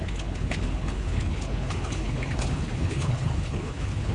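Steady low rumble of street traffic, with short, sharp scraping clicks from a small knife shaving the husk of a young coconut, several strokes a second.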